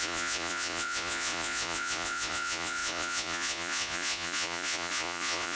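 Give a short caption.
Power hammer pounding a red-hot iron bar in rapid, even blows.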